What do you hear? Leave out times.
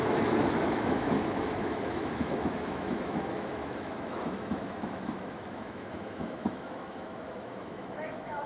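Southeastern electric multiple-unit train running past close by on the near track, its wheels clattering rhythmically over the rail joints.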